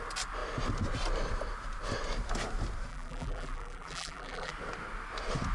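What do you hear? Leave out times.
Someone crawling across attic joists and loose insulation: irregular scrapes, rustles and knocks, with a few sharp clicks, over a steady mid-pitched hiss.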